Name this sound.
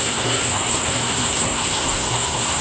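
hiss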